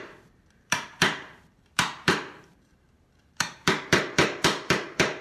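Wooden mallet striking a chisel, chopping waste out of a dovetail socket in a drawer side. Sharp strikes come in pairs about a second apart, then after a short pause a quick run at about four strikes a second near the end.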